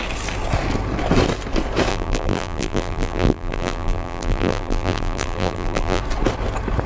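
Chunks of refrozen shaved ice being bitten and chewed close to the microphone: a dense run of crisp, crackling crunches, several a second.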